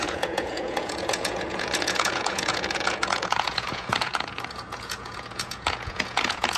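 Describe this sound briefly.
Small plastic balls rolling down wooden marble-run slopes, a steady run of rapid clicks and clatters as they knock along the wood and drop onto plastic and into a box of balls.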